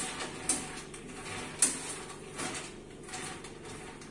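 A metal spoon scraping and tossing peanuts on a metal baking tray in the oven, with the nuts rattling. Three sharp clinks of spoon on tray come in the first two seconds, then softer scraping.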